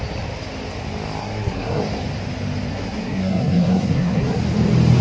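A motor vehicle engine running, growing louder from about three seconds in as it approaches.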